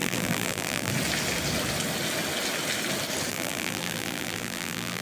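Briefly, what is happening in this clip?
Steady rain with low rumbles of thunder now and then.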